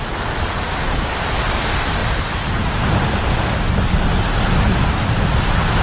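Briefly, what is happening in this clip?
Surf breaking on a beach, a steady rushing wash, with wind buffeting the microphone in a gusty low rumble.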